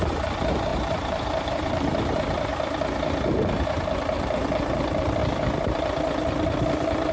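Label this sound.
truck engine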